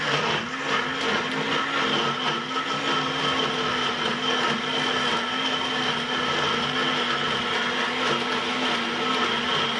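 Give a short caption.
Nutribullet Pro 900 series blender running at full speed while its cup is pressed down onto the motor base, blending a smoothie of fruit, ice and milk.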